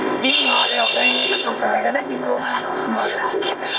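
A steady, high buzzing tone sounds for about a second, starting about half a second in, over people's chatter.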